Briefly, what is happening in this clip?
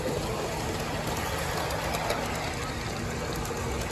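Large-scale (G-scale) model freight cars rolling past on garden-railway track: a steady rumble of wheels on the rails, with a few light clicks.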